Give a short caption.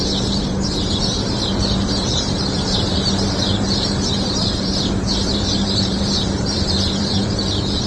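Dawn chorus of many small birds chirping continuously in the trees, a dense, high-pitched chatter with no breaks, over a steady low hum.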